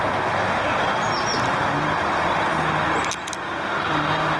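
Steady outdoor rushing noise with a small bird chirping twice, a short falling note each time, about one and a half seconds in. A couple of sharp clicks come about three seconds in.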